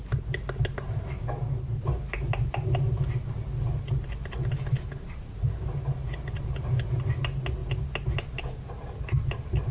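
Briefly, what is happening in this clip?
Fine-tip liner pen drawing on paper right under the microphone: an irregular run of small scratches and ticks as the nib traces tiny loops and circles.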